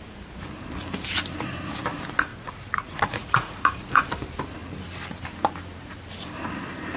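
Paper and card sheets handled on a cutting mat: faint rustling with a scatter of sharp little taps and clicks as sheets are picked up, swapped and laid down, busiest in the first half.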